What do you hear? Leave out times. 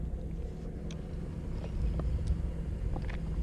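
Steady low engine drone with a constant hum, a boat engine or generator running, with a few light clicks and taps scattered through it.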